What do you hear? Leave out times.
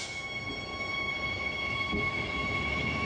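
Queensland Rail electric multiple-unit train passing close by, its wheels clicking over the rail joints under a steady rumble.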